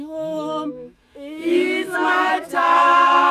outside the Hall, Matshobana, Bulawayo, Zimbabwe - We are so happy to see you...
two good-bye songs : “we are so happy to see you…” and
“taxi man, take me home…!”
You can find the entire list of recordings from that day archived here: